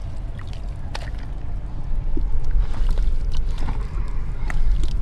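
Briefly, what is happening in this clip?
Wet mud and water being worked by hand.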